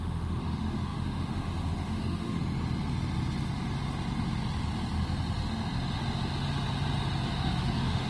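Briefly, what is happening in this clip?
John Deere farm tractor's diesel engine running steadily while it tills a wet field.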